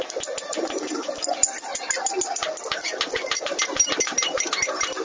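Rapid, light hand-hammer strikes on a steel shovel blade held on an anvil, several taps a second, the loudest a little under one and a half seconds in.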